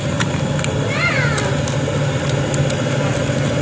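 A cat meows once about a second in, a short call that rises and falls in pitch. Faint clicks of the plastic light packaging being handled and a steady low hum sit underneath.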